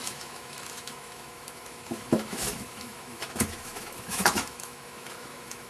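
Young rabbits moving in and around a cardboard box on carpet: three short scuffling noises, about two and a half, three and a half and four and a half seconds in, over a faint steady hum.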